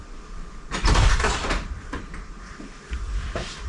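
A boat propeller on its shaft being turned by hand on a static balancing stand to check its balance: a knock about a second in with a short rattle as it rolls, then a few faint clicks as it settles.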